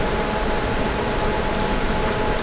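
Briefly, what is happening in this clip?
Scattered light computer mouse clicks, about a dozen, as vertices are selected and dragged, over a steady microphone hiss with a faint steady hum.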